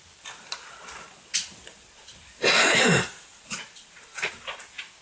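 A person coughing twice in quick succession, loud, about two and a half seconds in, with a few faint knocks and clicks around it.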